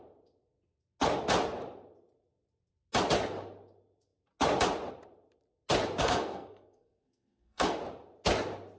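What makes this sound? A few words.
pistol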